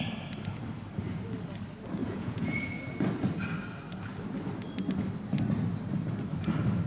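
A horse cantering on an indoor arena's sand footing, with dull hoofbeat thuds, a sharp knock about halfway through, and indistinct voices in the background.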